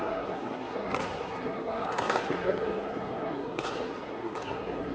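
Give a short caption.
Near-quiet badminton hall between rallies.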